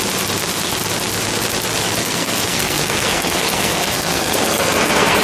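Steady hiss with a fine, faint crackle running through it: the background noise of an old 1960s film or tape soundtrack, with no speech or other event. The hiss swells a little just before it drops away near the end.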